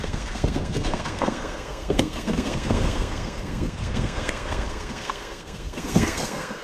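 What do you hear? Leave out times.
Mountain-bike ride on a titanium hardtail: a steady rush of wind on the microphone mixed with the tyres rolling over dry, leaf-covered dirt and the bike rattling.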